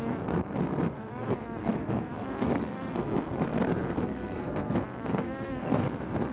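Electric propeller motor of a Parrot Disco fixed-wing drone whining in flight, its pitch rising and falling over and over as the throttle and airspeed change, with strong wind buffeting the microphone.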